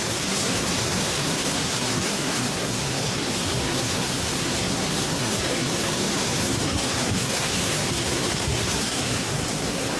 Sound effects > Natural elements and explosions
250830 Gergueil Leafs in wind
Subject : Leafs blowing in the wind. Date YMD : 2025 August 30 around 12h10 Location : Gergueil 21410 Bourgogne-Franche-Comté Côte-d'Or France. Sennheiser MKE600 with stock windcover. P48, no filter. A manfroto monopod was used. Weather : A little windy more than the wind-cover could handle. But hopefully I was in between trees enough. Processing : Trimmed and normalised in Audacity.
wind, gergueil, rural, AV2, August, FR-AV2, leaf, MKE600, country-side, 2025, day, MKE-600, field-recording, Tascam, nature